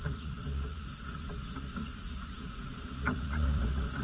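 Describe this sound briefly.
Outdoor yard ambience: a low, uneven rumble like wind buffeting a ground-level microphone under a steady high hum, with a few faint clicks.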